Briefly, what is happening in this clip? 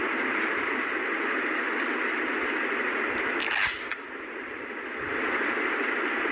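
Steady background hiss.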